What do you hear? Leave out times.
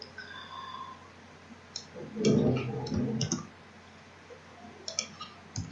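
Computer mouse and keyboard clicks: scattered single clicks.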